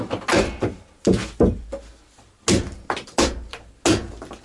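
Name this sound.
hammer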